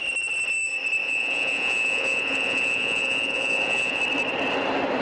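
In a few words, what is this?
train wheels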